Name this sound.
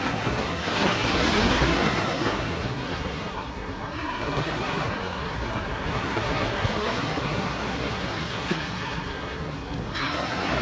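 ocean waves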